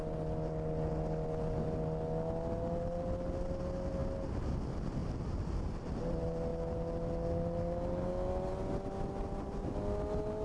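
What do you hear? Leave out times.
2007 Suzuki GSX-R 600's inline-four engine breathing through an aftermarket exhaust, pulling hard in several rising sweeps, each cut short by a sudden drop in pitch as it shifts up a gear. Wind rushes over the helmet microphone throughout.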